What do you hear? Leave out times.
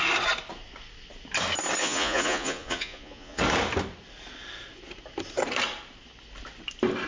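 Metal transmission parts clanking and scraping as a clutch housing is worked loose and lifted out of an opened 6L80 automatic transmission case, in a series of separate knocks with rattling between them.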